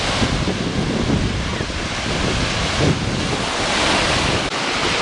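Lake Michigan surf: waves breaking and washing up in the shallows, steady throughout, with wind buffeting the microphone.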